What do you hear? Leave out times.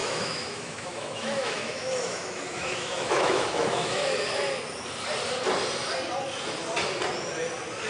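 Several electric RC touring cars racing, their motors whining up and down in pitch as they accelerate and brake.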